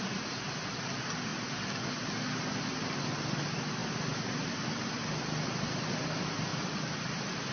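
Insects droning in chorus: one unbroken high-pitched buzz, holding a single pitch, over a low hum.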